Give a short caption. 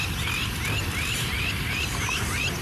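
Frogs calling.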